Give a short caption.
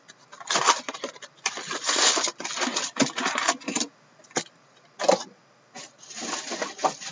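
Cardboard hobby box of Fleer Showcase hockey cards being opened and its foil-wrapped packs handled and stacked.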